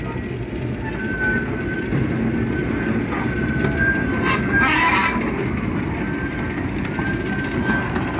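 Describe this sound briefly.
A Class 08 diesel shunter and a rake of goods vans moving slowly past: a low diesel rumble mixed with the wagon wheels running on the rails.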